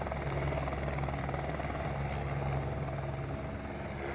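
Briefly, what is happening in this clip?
Helicopter's rotor and turbine engine running close by as it hovers and lifts over the pad.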